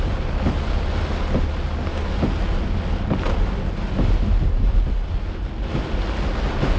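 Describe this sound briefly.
Heavy rain pelting a moving car's roof and windshield, heard from inside the cabin over a steady low road rumble.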